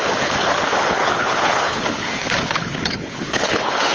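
Steady rush of wind on the microphone while riding fast down a snow slope, with the hiss of sliding over snow and a few short scrapes between about two and three seconds in.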